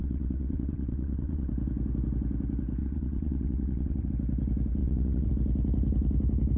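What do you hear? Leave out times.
Triumph Scrambler 1200 XC's 1200 cc parallel-twin engine running through a TEC exhaust with its baffle removed, just after starting.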